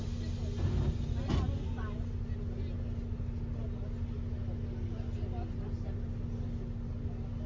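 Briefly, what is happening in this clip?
Inside a New Routemaster diesel-electric hybrid bus on the move: a steady low drone and road rumble.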